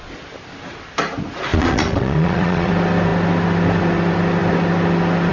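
A few sharp clicks about a second in, then a microwave oven starts and runs with a steady hum.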